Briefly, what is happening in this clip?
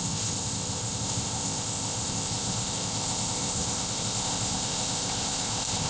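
Sliced onions sizzling steadily in a small hot pan.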